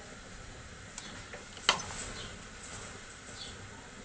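A metal spoon lifting and stirring thick gram-flour batter in a ceramic bowl, mostly faint, with one light click about two seconds in.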